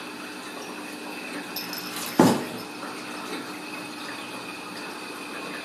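A single sharp knock about two seconds in, ringing briefly, over a steady background hum and hiss.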